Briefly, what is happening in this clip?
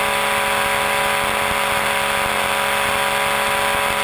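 Align T-Rex 500 electric RC helicopter heard from a camera mounted on it: the steady high whine of its brushless motor and gears with rotor noise.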